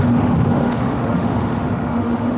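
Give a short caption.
Locomotive running on the track beside the platform: a loud, steady mechanical drone with a constant low hum, slowly getting quieter.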